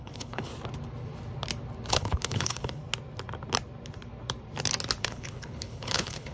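Plastic gummy-candy bag crinkling as it is held and turned in the fingers: irregular crackles with a few louder bursts spread through.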